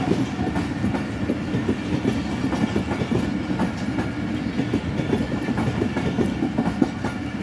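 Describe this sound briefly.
Pakistan Railways passenger coaches rolling past at speed close by: a steady heavy rumble with wheels clicking and clattering over the rail joints.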